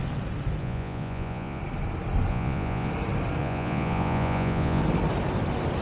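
A vehicle engine idling steadily, a low hum under an even rush of noise.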